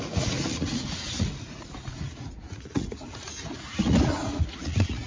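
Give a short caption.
Cardboard box and its packing being opened and handled: flaps and a cardboard sheet scraping and rustling.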